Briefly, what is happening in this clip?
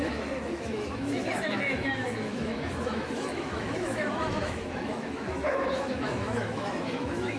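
People chattering in a hall, with a dog barking.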